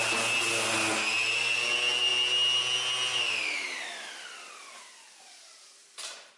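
Corded electric orbital sander running steadily with a high whine, sanding the damaged plastic bumper to give the polyester putty a scratched surface to grip. About three and a half seconds in it is switched off and its whine falls in pitch as the pad spins down over a couple of seconds, followed by a short knock.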